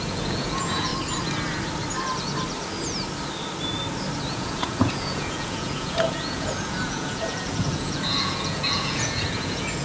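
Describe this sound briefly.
Many small birds chirping and singing at a distance over a steady low hum.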